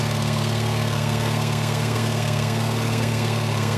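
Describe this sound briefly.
Volvo 240's B230F four-cylinder engine running at a steady high idle.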